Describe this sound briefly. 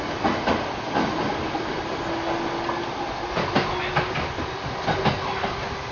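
Kintetsu 1000 series electric train running, heard from inside the car: a steady rumble of wheels on rail, with wheel knocks in quick pairs over the rail joints, a few times.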